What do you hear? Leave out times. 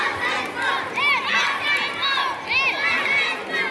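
A crowd of spectators, many of them children, shouting and cheering swimmers on during a race. Many high voices overlap in short rising-and-falling shouts without a break.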